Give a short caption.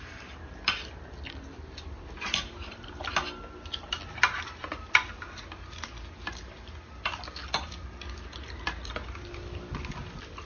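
Eating at a table: scattered light clicks and taps of plastic plates and small sauce bowls as fried chicken is picked up and dipped, with faint chewing.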